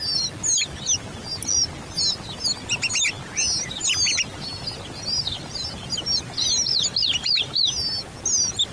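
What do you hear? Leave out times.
Common babbler nestlings begging to be fed: a dense, continuous run of high-pitched, rapid chirps that swells in louder clusters.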